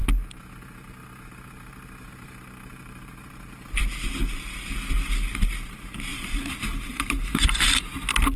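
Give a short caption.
Snowmobile engines idling steadily in deep snow.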